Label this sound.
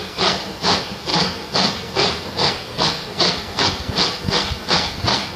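steam locomotive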